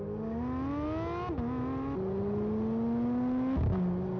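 Porsche 911 Turbo S twin-turbo flat-six accelerating hard through the gears. Its pitch climbs, then drops with quick upshifts about a second in, about two seconds in and again about three and a half seconds in, after which it holds steady.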